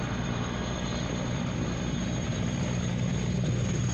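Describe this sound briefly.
Sikorsky S-64F Skycrane heavy-lift helicopter: a steady high turbine whine over rotor noise, growing louder as it approaches.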